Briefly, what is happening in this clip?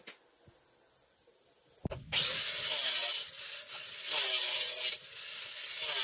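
A few faint clicks.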